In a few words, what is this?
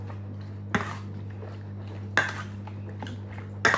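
spoon and bowl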